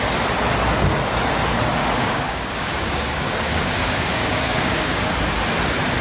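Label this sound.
traffic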